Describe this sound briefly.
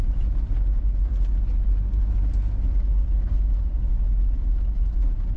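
Troller 4x4 driving along a rough rural road: a steady, loud low rumble of engine and road.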